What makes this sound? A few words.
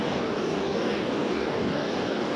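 river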